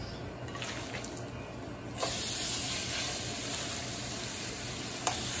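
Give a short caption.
Strips of flour-and-egg-coated beef frying in a little hot sesame oil in a nonstick pan.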